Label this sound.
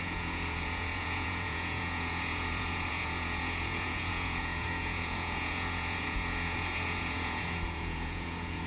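motorboat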